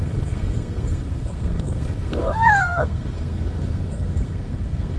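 Calico cat giving one short meow about two seconds in, rising and then falling in pitch, over a low steady purr as it is stroked.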